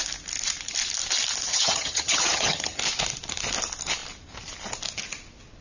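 Foil wrapper of a Topps Bundesliga Chrome trading-card pack crinkling as it is torn open, a dense run of crackles that is loudest in the first three seconds and fades out near the end.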